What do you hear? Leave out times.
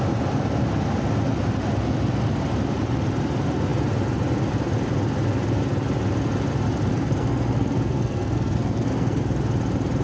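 Helicopter in flight heard from inside the cabin: a loud, steady drone of turbine engine and rotor.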